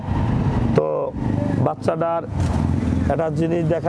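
Short snatches of men's speech over a steady low engine hum, most plain in the first two seconds.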